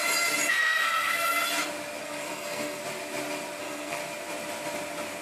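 Bandsaw cutting a strip of wood: a loud, steady whine while the blade is in the cut, stopping about one and a half seconds in, after which the saw runs on more quietly.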